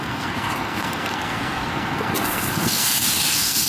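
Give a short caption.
Butter and chopped shallots sizzling in a wok over an open wood fire.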